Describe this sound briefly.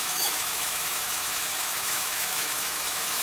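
Beef cubes sizzling steadily in a hot wok.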